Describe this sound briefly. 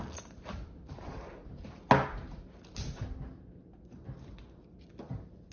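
Peachybbies Hello Hollow slime being squished and pressed into its tub by hand: irregular wet crackles and clicks of trapped air.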